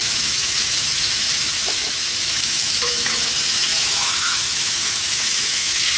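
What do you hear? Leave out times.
Masala-coated kingfish steak sizzling steadily in oil in a non-stick frying pan on low heat.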